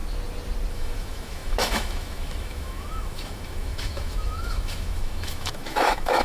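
Outdoor garden ambience with a steady low rumble, a single sharp snap about one and a half seconds in, and two short, faint bird chirps. Near the end come a few quick taps and rustles as a wet banana leaf is handled.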